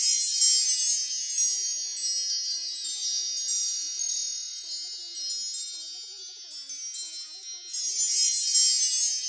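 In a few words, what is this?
wind chime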